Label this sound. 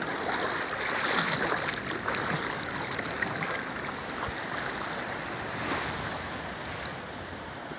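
sea water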